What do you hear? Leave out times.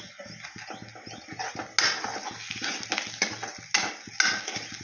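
Chopped onions frying with a light sizzle in a kadhai while a metal spoon stirs them, scraping and clinking against the pan in repeated sharp strokes.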